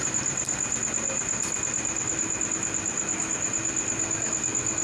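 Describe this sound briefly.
Night insects trilling steadily in a high, fast-pulsing tone.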